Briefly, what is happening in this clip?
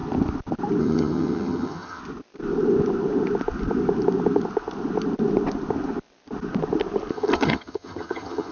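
Muffled underwater noise from a camera submerged on a reef: a low rumble of moving water that swells and fades, with scattered faint clicks.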